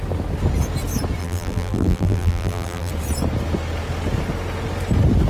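4x4 safari jeep driving along a sandy dirt track: the engine runs steadily under wind buffeting at the open window, and the rumble grows louder near the end.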